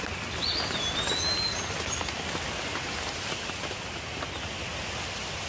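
Light rain falling steadily, with scattered individual drops ticking on leaves. A bird whistles a short gliding call about a second in, followed by a few higher chirps.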